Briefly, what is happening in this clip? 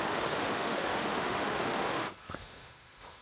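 Handheld gas torch on a yellow fuel cylinder burning with a steady hiss while pruning shears are flame-sterilized between cuts.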